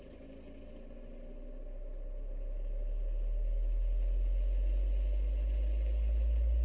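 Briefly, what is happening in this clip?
Homemade plywood sixth-order bandpass subwoofer playing a low bass test sweep.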